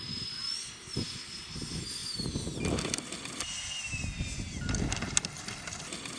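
An RC jet's electric ducted fan whining, the thin high whine sliding down in pitch twice as the throttle is pulled back for landing. Under it runs a loud, uneven low rumble that peaks about two and a half and four and a half seconds in.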